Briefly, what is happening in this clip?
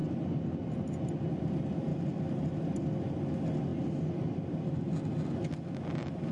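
Jet airliner cabin noise at altitude: a steady low rush of engines and airflow, with a faint steady tone running through it.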